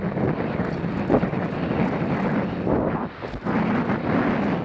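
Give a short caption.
Wind rushing over the microphone of a body-mounted camera on a fast downhill mountain bike run, with the tyres rumbling over a dry, loose dirt trail. The bike rattles and knocks sharply over bumps and roots throughout.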